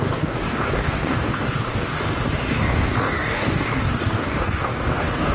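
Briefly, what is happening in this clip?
A 110 cc motorcycle engine running steadily at cruising speed, heard from a phone mounted on the bike, with wind and road noise over the microphone.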